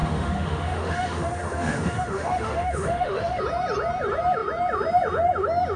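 Sirens on parade motorcycles sounding a fast rising-and-falling yelp, about three cycles a second, with a second, higher-pitched siren overlapping, over the low rumble of motorcycle engines.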